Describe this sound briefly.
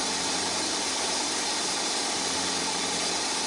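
Toyota Corolla engine idling steadily while still cold, heard close from the engine bay.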